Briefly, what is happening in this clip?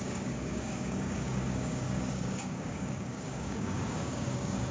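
Tractor engine running under load while driving an OMARV TER 190 Extra flail mower-collector cutting and gathering verge grass: a steady engine drone with a constant high whine above it.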